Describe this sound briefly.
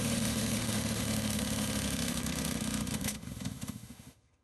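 1952 Chevy dump truck's straight-six engine idling steadily on gasoline squeezed into the carburetor from a bottle.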